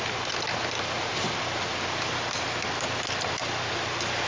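Scattered small clicks and rattles of a portable jump starter's clamps and cables being handled and clipped onto a car battery's terminals, over a steady low hum.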